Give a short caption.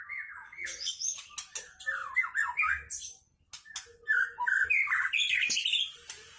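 Caged white-rumped shama singing: phrases of quick rising and falling whistled notes and rapid trills, broken by short pauses.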